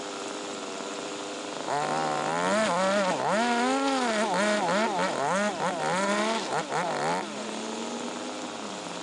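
Husqvarna 542RBS backpack brush cutter's 42 cc two-stroke engine idling, then revved up and down in repeated bursts from about one and a half seconds in as the nylon line cuts grass, dropping back to a steady idle near the end.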